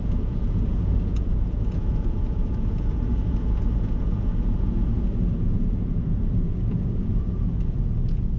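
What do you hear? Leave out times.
Car driving on the road, heard from inside the cabin: a steady low rumble of engine and tyres.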